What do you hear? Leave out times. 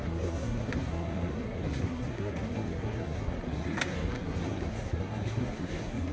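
Steady low rumble of a carried camera's microphone moving and rubbing, with a few faint clicks.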